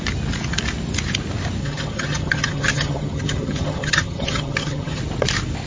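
Wooden pestle pounding and grinding wet chili sauce in a coconut-shell mortar: faint, irregular knocks and clicks, with one louder knock a little past halfway.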